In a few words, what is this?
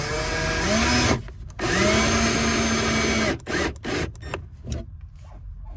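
cordless drill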